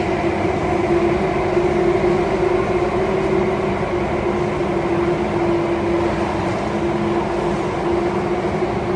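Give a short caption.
An Alstom Metropolis C830C metro train running between stations, heard from inside the car.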